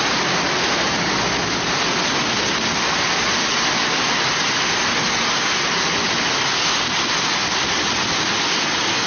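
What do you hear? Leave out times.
Steady noise of a twin-engine widebody jet airliner's engines as it rolls down the runway just after touchdown, heard from a distance.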